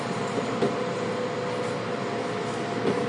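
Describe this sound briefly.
Running noise inside a Kintetsu electric train: the traction motors' whine falls steadily in pitch as the train slows, over the steady rumble of the car on the rails.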